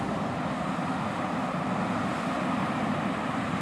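Combine harvester running steadily as it harvests corn, an even machine noise with no changes.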